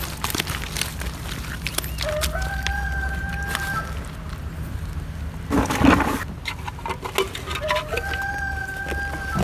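A rooster crowing twice, each crow about two seconds long, rising in a step to a long held note. Scattered small clicks and knocks, a thump in the middle and one sharp click, the loudest sound, a little after it.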